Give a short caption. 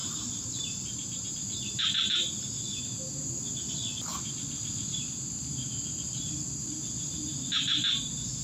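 Steady high-pitched insect chorus.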